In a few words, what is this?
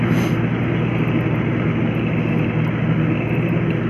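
road roller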